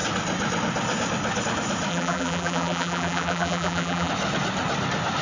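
BR Standard Class 7 'Britannia' two-cylinder 4-6-2 steam locomotive No 70000 passing under steam with a steady, dense exhaust sound, followed by its coaches rolling past on the rails.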